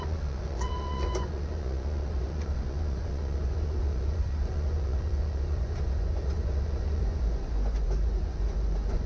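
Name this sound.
car engine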